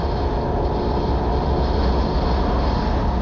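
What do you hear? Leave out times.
Honda VFR800Fi sport bike's V4 engine running at cruising speed, its pitch drifting up and down with the throttle, under a heavy steady rumble of wind on the microphone.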